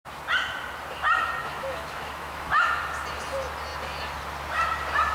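A dog held on the leash at the start of a chase test, giving about five short, high-pitched yelps at uneven intervals: eagerness to be released after the lure.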